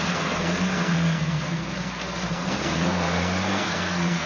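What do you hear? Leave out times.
UAZ-469 engine revving up and down in repeated surges as the 4x4 crawls through deep mud in a flooded rut, its wheels churning and digging in.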